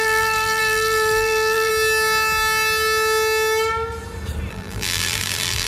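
A diesel locomotive horn sounds one long, steady, loud note that ends about four seconds in, bending slightly up in pitch as it stops. About a second later a steady hissing rush sets in as the train moves off.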